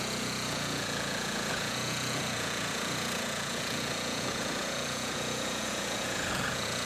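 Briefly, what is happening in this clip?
Hart HPRS01 20-volt cordless reciprocating saw with a carbide-tooth blade cutting through a thick wooden post, the motor running steadily under load with a high whine over the rattle of the blade stroking through the wood.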